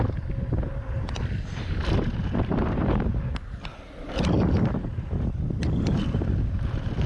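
Wind rushing over an action camera's microphone as a mountain bike rolls fast down a dirt trail, with tyre noise and many sharp clicks and rattles from the bike. The level drops briefly about three and a half seconds in.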